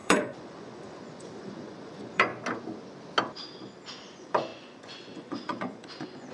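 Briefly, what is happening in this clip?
Metal clicks and clanks of a combination spanner working on the sidecar's mounting nuts.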